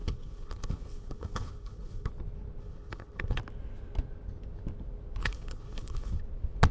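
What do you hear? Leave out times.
Handling noise from a camera being picked up and set in place.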